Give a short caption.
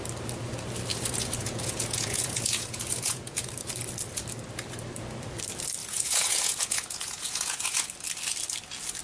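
Thin cellophane shrink-wrap being picked at and peeled off a deck of playing cards.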